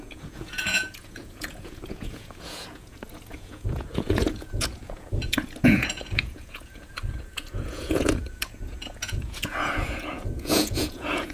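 Close-up eating sounds: wet chewing and smacking in irregular bursts, with roasted pig head meat being torn off by hand.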